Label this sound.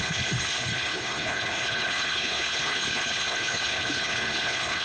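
steam locomotive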